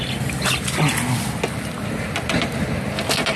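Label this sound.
water splash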